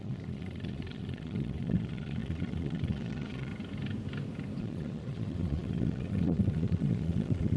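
Punni Grain Cruiser combine harvester running as it cuts standing wheat: a steady engine-and-machinery drone that grows louder as the machine approaches, rougher over the last couple of seconds.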